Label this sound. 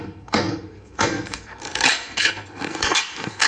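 clicks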